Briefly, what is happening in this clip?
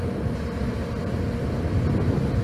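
2012 Kobelco SK210 hydraulic excavator running steadily, its diesel engine rumbling under a steady whine, with wind buffeting the microphone.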